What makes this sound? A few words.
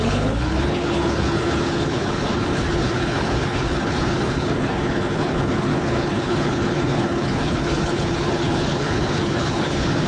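mower engine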